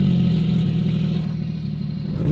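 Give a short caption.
Jet ski engine of a custom RZR-bodied personal watercraft revving as the craft pulls away.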